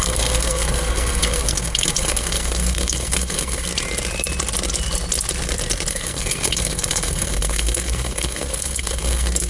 cologne, mainzerstrasse 71 HH, wasser im hof
soundmap cologne/ nrw
hinterhof atmosphäre mittags, wasser läuft in regentonne
project: social ambiences/ listen to the people - in & outdoor nearfield recordings